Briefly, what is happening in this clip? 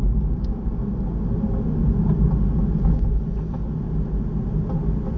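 Car engine and road noise heard from inside the cabin while driving, a steady low rumble.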